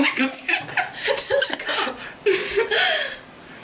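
People chuckling and giggling in short, quick bursts, with a louder laugh about two and a half seconds in.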